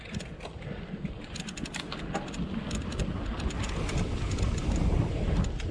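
Mountain bike rolling quickly over a gravel forest track: tyre rumble and wind on the microphone, with many sharp clicks and rattles from the bike and the stones. The rumble grows louder as the bike picks up speed.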